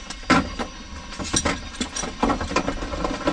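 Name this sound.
cockpit handling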